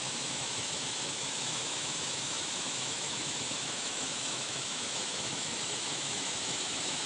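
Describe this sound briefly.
A thin waterfall splashing into a shallow rock pool: a steady, unbroken rush of falling water.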